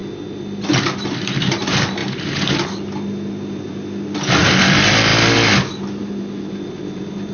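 Industrial lockstitch sewing machine stitching one short run of about a second and a half, a little past the middle, over a steady low hum. Before the run, fabric is handled and rustled under the presser foot.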